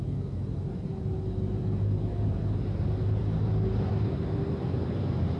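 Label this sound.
ambient rumble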